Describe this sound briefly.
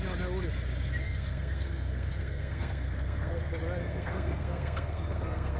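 An engine running steadily with a low, even rumble, with faint voices in the background.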